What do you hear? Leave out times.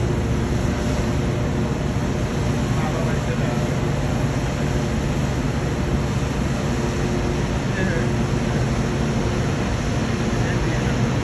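Steady low drone of ship machinery in a harbour, a constant rumble with a faint hum running through it, mixed with wind noise and distant voices.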